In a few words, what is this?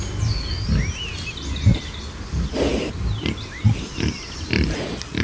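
wild boar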